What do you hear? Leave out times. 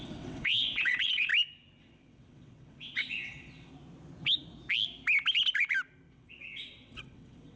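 Red-whiskered bulbul singing.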